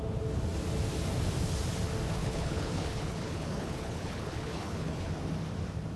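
Heavy storm surf breaking and churning against sea cliffs, with strong wind buffeting the microphone; a loud, continuous roar that eases off near the end.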